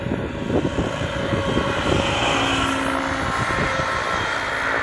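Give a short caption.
Align T-Rex 700 Pro electric RC helicopter flying, a steady motor and rotor whine whose loudness swells and fades several times as it passes back and forth through figure eights before coming down to land.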